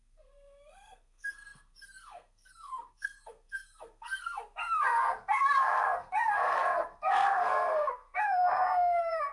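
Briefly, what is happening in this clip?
A puppy crying.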